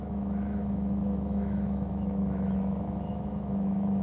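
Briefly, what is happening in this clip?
A steady low hum.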